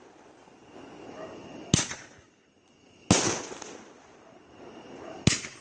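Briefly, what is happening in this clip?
Medusa Revenge 500 g firework cake firing its shots.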